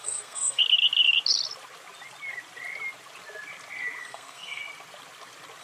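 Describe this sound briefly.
European robin singing.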